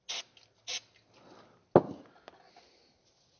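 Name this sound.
aerosol spray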